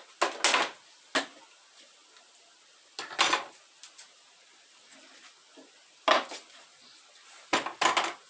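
Hard wooden clunks and clatters of bar clamps being released and pallet-wood boards being lifted and set down on a wooden workbench, about six sharp knocks in small bursts, several of them doubled.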